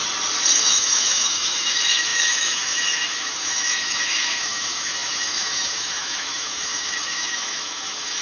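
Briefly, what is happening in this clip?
Band sawmill blade cutting lengthwise through an old, very hard coconut-palm log: a steady, high hissing rasp of the blade in the wood, with the saw's machinery running underneath.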